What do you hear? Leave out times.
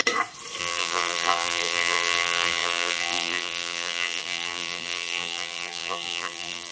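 Whole spices (bay leaves, cinnamon, cloves and cardamom) sizzling in hot oil and ghee in a pressure cooker.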